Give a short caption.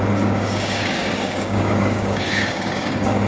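Chisel cutting a spinning wooden workpiece on a wood lathe: an uneven scraping that swells and fades with each pass of the tool, over the lathe's steady low motor hum.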